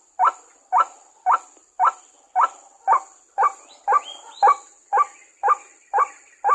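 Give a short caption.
White-breasted waterhen call.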